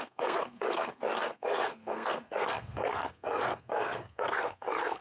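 Metal spoon stirring a thick semolina batter in a metal bowl, scraping and squelching against the bowl in a steady rhythm of about two to three strokes a second.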